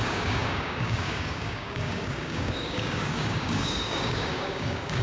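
Basketball bouncing on a hardwood court in a large gym, with murmuring voices and hall noise around it.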